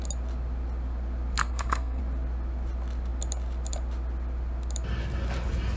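About half a dozen scattered clicks from computer input at a desk, over a steady low hum.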